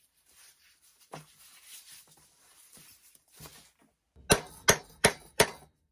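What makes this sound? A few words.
hammer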